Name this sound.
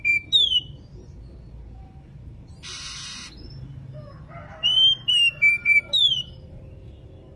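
magpie-robin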